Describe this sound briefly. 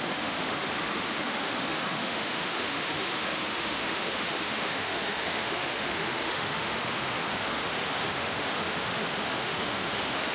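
A river swollen by heavy rain crashes over rocks in a cascade and runs on as rapids, making a loud, steady rush of white water.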